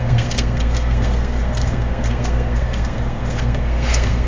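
Trading cards and clear plastic card sleeves being handled: scattered light clicks and rustles, a louder plastic rustle about four seconds in, over a steady low hum.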